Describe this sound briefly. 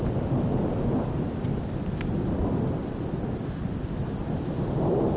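Continuous rolling thunder.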